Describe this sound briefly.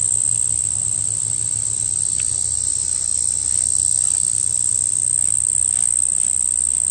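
Insect chorus.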